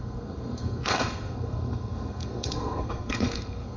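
A single sharp click about a second in, followed by a few faint ticks near the end, over a quiet background.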